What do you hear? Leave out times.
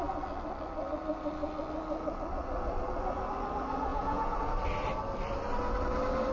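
Electric motorbike's drive motor whining over wind and road rumble.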